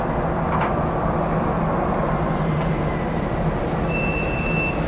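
MRT-3 metro train carriage running, heard from inside: a steady rumble with a low hum. About four seconds in, a high steady beep sounds for under a second.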